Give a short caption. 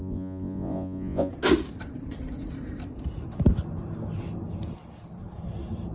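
Small handling noises as hands move little objects about a table: a few sharp clicks and taps.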